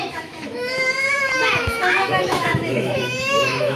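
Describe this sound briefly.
Voices of visitors, children among them, talking and calling out, with some high, drawn-out children's calls.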